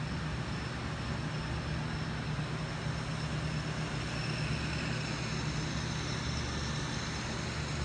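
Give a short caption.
Steady mechanical drone with an electrical hum and a faint high-pitched whine, unchanging throughout, like ventilation or a running machine.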